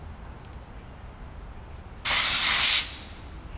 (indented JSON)
{
  "title": "Poznan Jana III Sobieskiego residential estate - man washing a car with power washer",
  "date": "2017-10-12 12:26:00",
  "description": "Man washing a car with a power washer. Swishes of the pressurized water reverberate of the walls of the 12 floor buildings nearby. (sony d50)",
  "latitude": "52.46",
  "longitude": "16.91",
  "altitude": "100",
  "timezone": "Europe/Warsaw"
}